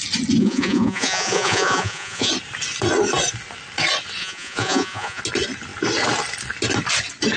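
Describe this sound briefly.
Irregular clicks, knocks and scrapes of hands-on cooking: twigs handled and fed into a wood-fired mud stove, and a metal spatula stirring curry in a metal kadai.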